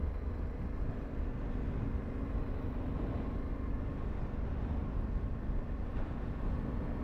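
Yamaha Ténéré 700's parallel-twin engine running steadily as the motorcycle is ridden along a dirt track.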